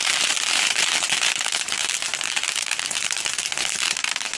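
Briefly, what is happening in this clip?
Multi-colour peacock ground fountain firework spraying sparks, with a dense, continuous crackle.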